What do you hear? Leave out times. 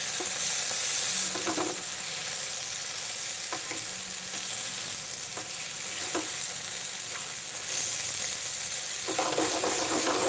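Octopus and vegetables sizzling as they are stir-fried in a wok over a gas flame, with the spatula scraping and tossing the food in bursts of quick strokes.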